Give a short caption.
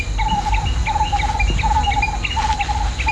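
Forest ambience of birds and insects.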